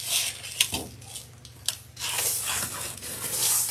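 Soft rustling and sliding of a long fabric ribbon being pulled out and handled over a cutting mat, with a light tick about two seconds in.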